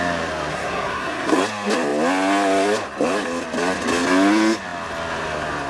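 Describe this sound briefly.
Yamaha YZ250X single-cylinder two-stroke dirt bike engine revving up and down as the rider works the throttle along a trail.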